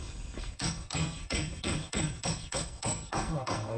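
A hammer striking a joint of the wooden hut frame. About ten even blows, roughly three a second, start about a second in.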